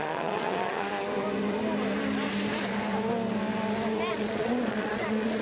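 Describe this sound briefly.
Several dirt-track race car engines running together, their revs rising and falling unevenly and overlapping, with no break.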